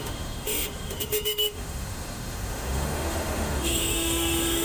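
Vehicle horns honking over the rumble of idling traffic: a quick run of short toots about a second in, and one long steady horn blast near the end.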